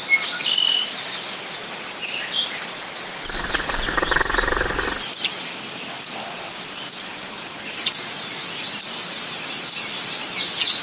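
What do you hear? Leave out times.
Outdoor summer ambience: insects keep up a steady high chirping trill, with birds calling in downward-sweeping notes.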